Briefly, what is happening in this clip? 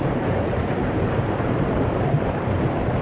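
Steady rush of a small waterfall and shallow stream flowing over rock.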